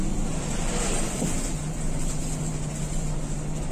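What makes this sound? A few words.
bus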